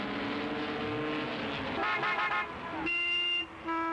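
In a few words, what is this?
race car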